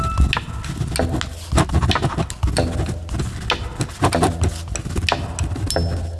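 Bic Cristal ballpoint pen drawing on paper: irregular scratches and ticks of the tip against the sheet, over a low steady hum.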